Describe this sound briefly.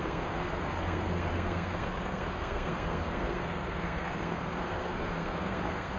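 Heavy rain pouring down steadily in a thunderstorm, an even, unbroken hiss.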